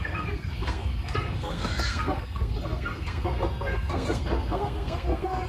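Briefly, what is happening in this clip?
A flock of free-range chickens clucking, many birds calling at once in short overlapping notes, over a low steady rumble.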